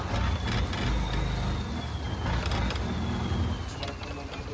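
Motorboat engine running as the boat moves along the canal, with a steady low rumble and a thin high whine that slowly falls in pitch.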